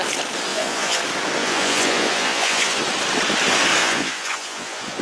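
Small waves washing over the shore at the water's edge, mixed with wind buffeting the microphone. The wash swells about four seconds in, then eases off.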